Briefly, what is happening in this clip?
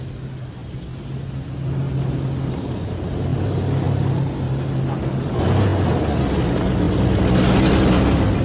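Car engines running as vehicles drive by at night, with a steady low hum.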